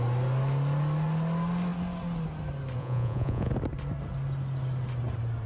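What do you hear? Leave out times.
Polaris Slingshot engine accelerating.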